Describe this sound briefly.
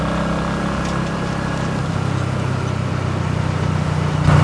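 Small motorbike engine revving up and running steadily.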